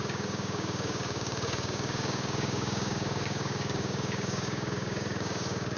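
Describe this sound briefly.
Small engine of a walk-behind two-wheel tractor running steadily.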